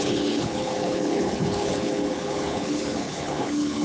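Kitchen faucet running in a steady stream while rice is being rinsed.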